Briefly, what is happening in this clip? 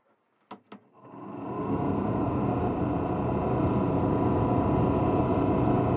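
Newly installed Ventline RV bathroom exhaust fan switched on with a couple of clicks, spinning up and running with a steady whir.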